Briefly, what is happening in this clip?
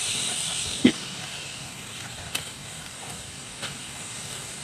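Insects droning in the surrounding vegetation.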